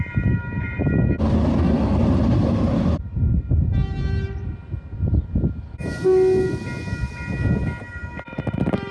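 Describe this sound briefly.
Electric passenger trains sounding their horns in several blasts.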